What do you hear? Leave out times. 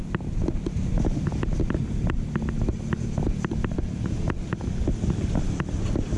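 Walking on a concrete sidewalk, heard through a GoPro clipped to a backpack chest strap: irregular clicks and knocks as the camera jolts with each step, over a low wind rumble on the microphone.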